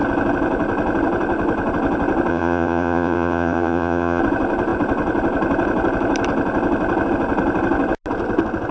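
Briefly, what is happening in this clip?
Motorcycle engine running steadily.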